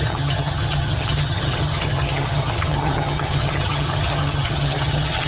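Egg mixture for an omelette sizzling and crackling softly in a frying pan, with a brief louder burst near the end.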